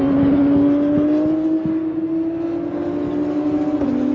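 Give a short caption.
Several open-wheel racing cars run through a corner one after another, their engines climbing steadily in pitch as they accelerate.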